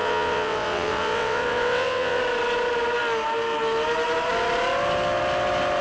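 Electric motors and propellers of an FPV drone whining, heard from its onboard camera. Several close pitches move together, dipping about a second in and climbing again around five seconds as the throttle changes.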